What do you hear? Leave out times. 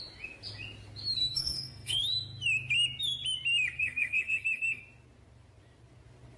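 Oriental magpie-robin (kacer) singing.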